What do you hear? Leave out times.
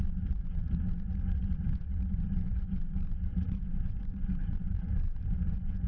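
Wind buffeting a GoPro's microphone on a moving bicycle, a steady low rumble.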